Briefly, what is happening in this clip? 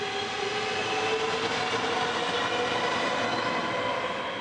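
NS DDZ double-deck electric train pulling away from the platform: the whine of its electric traction motors rises steadily in pitch as it gathers speed, over the rumble of the carriages rolling past.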